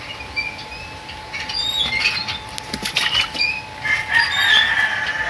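Small birds chirping: many short, high calls overlapping, starting about a second in and stopping near the end. A few light clicks come about two to three seconds in.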